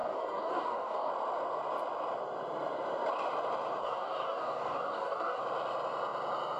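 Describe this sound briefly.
Factory-fitted DCC sound of an O gauge DB V100 model diesel locomotive: a steady diesel engine running sound from the loco's onboard speaker as it travels along the track.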